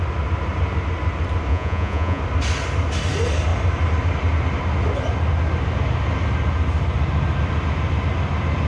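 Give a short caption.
CSX diesel-electric freight locomotives approaching, a low engine rumble that grows steadily louder.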